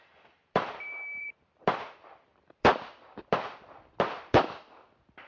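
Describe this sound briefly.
Tanfoglio Limited pistol fired in quick succession, about a dozen shots, several of them in close pairs.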